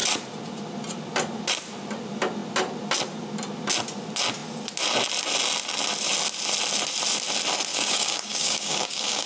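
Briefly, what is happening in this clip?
Stick-welding arc from a 1/8-inch Lincoln Electric 7018 electrode on carbon steel angle.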